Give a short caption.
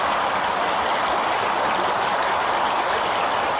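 Steady rush of flowing river water, with faint ticks and crackles from campfire coals being poked with a wooden stick.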